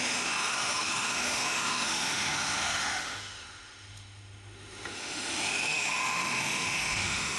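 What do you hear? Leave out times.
Electric handheld polisher running against the polished metal inlet lip of an engine nacelle.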